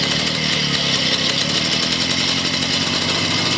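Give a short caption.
Small ILO two-stroke engine of a Bastert light motorcycle running at idle.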